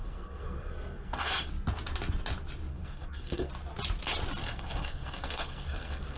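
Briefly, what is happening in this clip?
Plastic wrapping being torn open and crinkled by hand while opening sealed boxes of football trading cards: repeated short rips and rustles.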